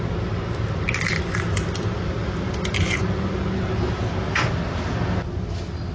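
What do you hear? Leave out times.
An egg being cracked and split open over a stainless steel bowl.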